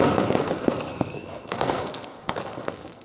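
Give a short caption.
Fireworks display.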